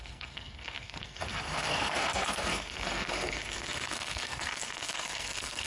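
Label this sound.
sizzling fat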